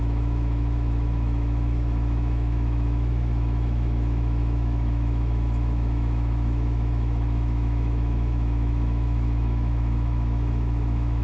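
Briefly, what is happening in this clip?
JCB backhoe loader's diesel engine running at a steady, unchanging pitch, heard loud and close from the cab as the machine travels along.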